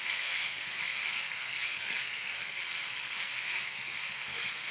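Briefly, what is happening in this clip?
Boiled banana flower sizzling in a metal pan of sautéed onions and green chillies while a wooden spatula stirs it round.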